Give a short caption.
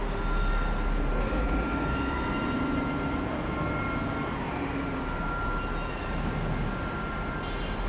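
Steady mechanical background noise of a factory floor.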